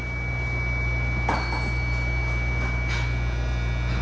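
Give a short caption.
MARTA rail car heard from inside.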